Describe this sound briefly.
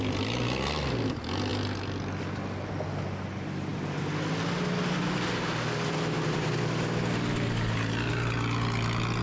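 Jeep Grand Cherokee's 4.0-litre straight-six running with its muffler cut out, loud under throttle as the Jeep drives donuts on dirt.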